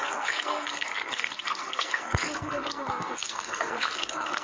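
Hands squeezing and kneading a bowl of slime: wet squishing, full of small crackles and pops.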